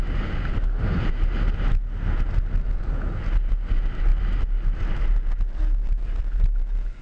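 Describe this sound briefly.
Wind buffeting the microphone of a helmet-mounted camera on a fast mountain-bike descent, over the rumble of tyres on a loose dirt trail and frequent knocks and rattles from the bike over bumps.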